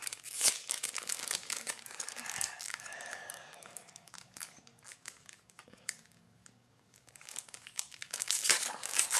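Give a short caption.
Foil trading-card pack wrapper crinkling and tearing as a pack is opened by hand, in two loud stretches.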